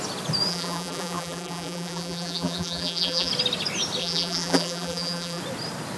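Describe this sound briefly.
Songbird singing in the background: three phrases of high, fast twittering trills, over a faint steady outdoor hiss.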